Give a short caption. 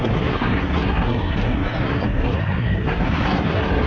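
Wind rushing over the microphone of a camera on a moving car, a steady loud rumble with road and engine noise underneath.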